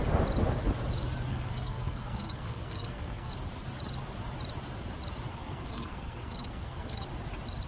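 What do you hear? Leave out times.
Crickets chirping at night.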